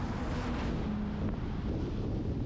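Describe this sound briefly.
Steady tyre and wind noise from a car driving on a wet road.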